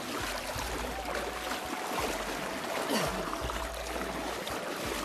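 Water sloshing and splashing as a person wades through a shallow, muddy forest stream.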